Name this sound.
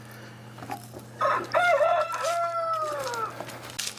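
rooster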